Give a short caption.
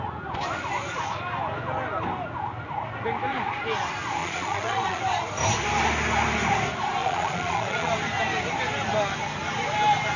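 Fire truck siren sounding a fast, repeated up-and-down wail, with people's voices around it.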